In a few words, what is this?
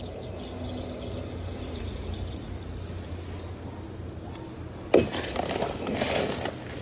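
water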